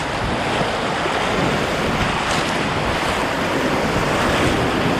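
Steady, loud rush of whitewater rapids churning around a kayak as it runs through big waves, building slightly toward the end.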